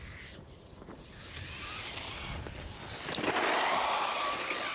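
Brushless electric RC truck driving hard on dirt: motor whine and tyres churning through the earth, building louder with a loud stretch from about three seconds in, then falling away abruptly near the end.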